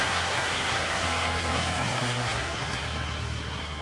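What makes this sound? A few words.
vehicle engine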